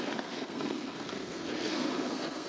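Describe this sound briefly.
Wind rushing over the microphone while moving downhill on a groomed ski slope, mixed with the hiss and scrape of edges sliding over packed snow; a loud, steady rush that wavers but never stops.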